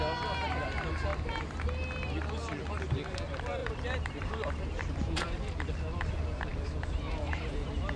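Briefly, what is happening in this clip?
Indistinct voices of several people calling out and talking.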